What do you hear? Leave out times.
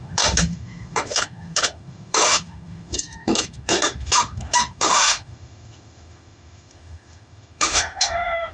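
A metal spatula scraping and knocking against a large aluminium wok as cooked pancit noodles are tossed and scooped out.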